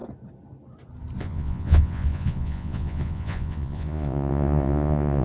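Low rumble of a Boeing 737-800's cabin on the ground, with scattered clicks and knocks and one heavier thump about one and a half seconds in. The rumble swells and grows louder past the middle.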